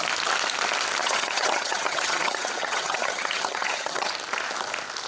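Audience applauding: many hands clapping in a dense patter that starts at once and thins out near the end.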